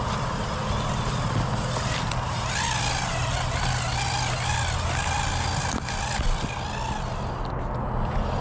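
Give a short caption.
Electric drive motor and gears of an RC4WD Bully 2 radio-controlled rock crawler whining, the pitch rising and falling with the throttle as it crawls over snow and rocks.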